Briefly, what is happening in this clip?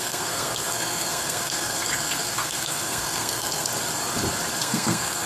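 Kitchen faucet running in a thin steady stream into the sink, with scattered small clicks and crackles of eggshell being peeled off hard-boiled eggs under the water and a louder knock a little past the three-quarter mark.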